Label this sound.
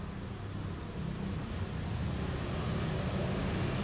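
road traffic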